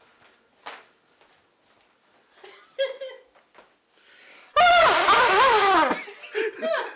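A trumpet blasted very loud for just over a second about four and a half seconds in, its pitch wobbling and sliding down, followed by people laughing.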